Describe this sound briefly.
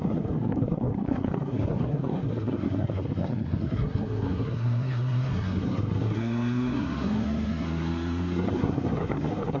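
Benelli TRK 502 X's parallel-twin engine running under way.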